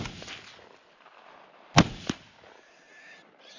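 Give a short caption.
Hunting rifle shots at wild boar.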